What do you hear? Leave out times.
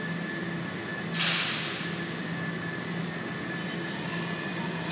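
Washington Metro train standing at an underground station platform with a steady electrical hum.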